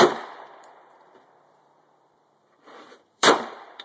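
Glock 17 9mm pistol shots: two in quick succession at the start and a third about three and a half seconds in, each trailing off in echo, with a fainter report just before the third.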